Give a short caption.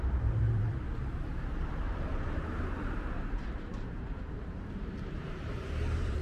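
Street traffic: cars driving past.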